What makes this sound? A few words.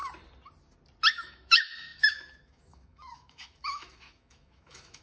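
puppy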